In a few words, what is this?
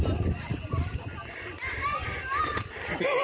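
children's voices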